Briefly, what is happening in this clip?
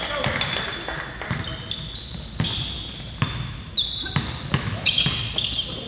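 Basketball dribbled on a hardwood gym floor, with repeated sharp bounces echoing in the large hall. Sneakers squeak now and then, and players' voices call out indistinctly.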